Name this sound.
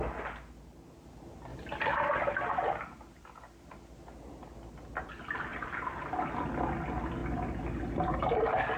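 pouring liquid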